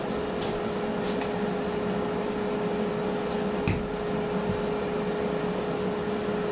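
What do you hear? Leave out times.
Steady hum of a kitchen appliance's fan motor.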